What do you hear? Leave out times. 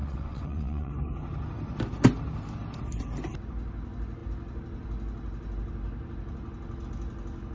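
Steady low rumble of a running vehicle.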